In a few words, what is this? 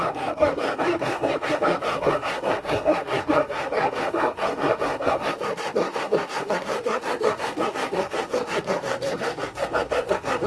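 hand saw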